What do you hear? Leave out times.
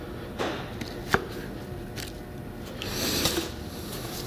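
The plastic shell halves of a cut-open emissions charcoal canister being handled in gloved hands: scattered clicks and clacks as the halves knock together, with gritty scraping from the carbon dust on them.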